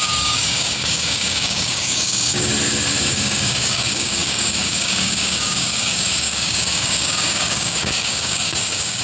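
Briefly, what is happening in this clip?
Gas welding torch flame hissing steadily while melting a brass filler rod onto a steel pipe.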